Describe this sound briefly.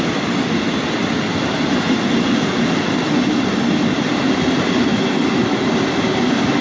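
Long freight train of empty double-deck car-carrier wagons rolling past at steady speed: a continuous rolling rumble of wheels on rail, with thin steady high-pitched tones riding over it.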